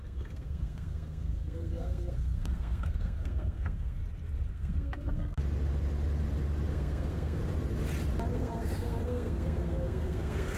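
Engine and road noise of a moving van heard from inside the cabin: a steady low rumble that grows louder about five seconds in.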